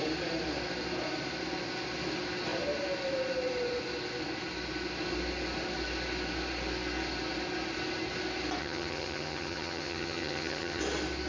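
Countertop blender running steadily under load.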